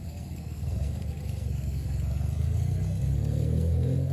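Low rumble of a motor vehicle engine running close by, growing louder over the first few seconds.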